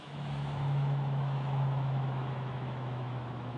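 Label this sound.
car exhaust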